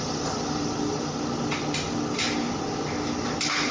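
Ice cubes being worked loose from a plastic ice cube tray: a few faint scattered clicks and cracks, then a louder cluster of cracks near the end.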